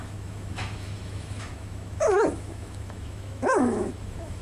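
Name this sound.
puppy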